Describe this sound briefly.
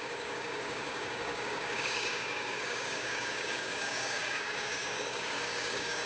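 Bandsaw running and cutting the wedge slot (kerf) into the top of a wooden axe handle: a steady sawing rasp as the wood is fed through the blade.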